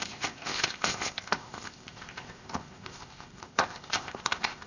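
Plastic embellishment packet crinkling and rustling as it is picked up and handled, with scattered small clicks and taps on the tabletop.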